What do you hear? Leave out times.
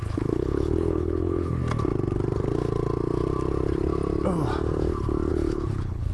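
Honda CRF70 pit bike's small single-cylinder four-stroke engine running as the bike is ridden over a dirt road, with some rattling clatter.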